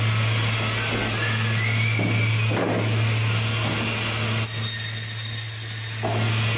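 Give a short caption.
Braher Medoc table band saw running with a steady motor hum.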